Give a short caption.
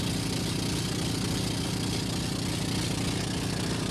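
Engine of a bamboo-outrigger boat running steadily at full throttle with a fast low throb, the boat at its top speed of about 24 km/h.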